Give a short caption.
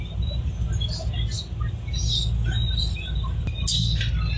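Inside a light-rail train car moving slowly through a station: a steady low rumble.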